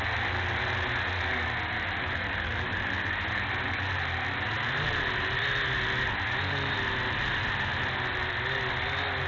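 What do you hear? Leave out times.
WLtoys Q303A quadcopter's motors and propellers buzzing steadily in flight, heard from its own onboard camera, with a heavy rumble of vibration and wind under the whine. The whine's pitch wavers up and down as the throttle changes.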